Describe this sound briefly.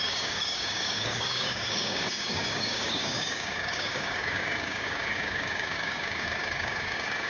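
Glass recycling truck's rear bin-lift and sorting-tray mechanism moving under hydraulic power, with a steady high whine over the running truck engine.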